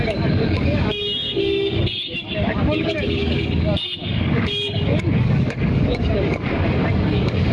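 Busy outdoor market din: people talking and vehicle horns tooting a couple of times.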